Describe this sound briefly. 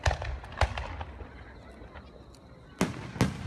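Aerial firework shells bursting overhead: about eight sharp booms at irregular intervals, some in quick pairs, with a low rumble of echoes between them.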